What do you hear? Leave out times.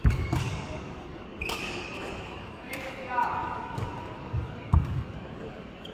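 Badminton rally on an indoor court: sharp racket strikes on the shuttlecock and feet thudding on the court mat.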